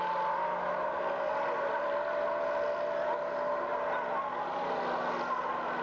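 Motor vehicle engine running steadily, a continuous drone with little change in pitch.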